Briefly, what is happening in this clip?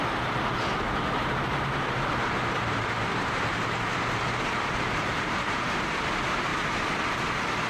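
Steady rain falling on the translucent panel roof of a glazed enclosure, heard from underneath.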